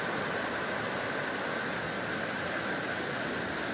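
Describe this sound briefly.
The Doubs river in flood, its fast water rushing steadily past the drowned bank trees.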